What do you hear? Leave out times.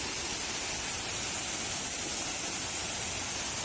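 Waterfall of Mantayupan Falls pouring down the cliff into its pool.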